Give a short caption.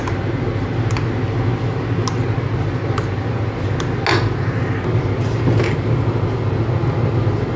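Metal spoon stirring batter in a ceramic bowl.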